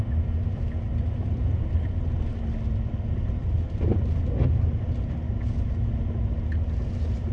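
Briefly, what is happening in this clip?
Steady low rumble of a vehicle's engine and tyres on a snow-covered road, heard from inside the cabin, with a faint steady hum above it.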